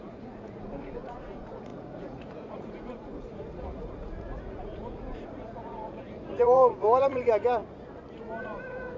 Praha 1, Czechia, Old Town Square